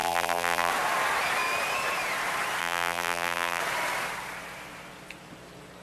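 Concert audience applauding, with a few whistles on top; the applause dies away about four seconds in.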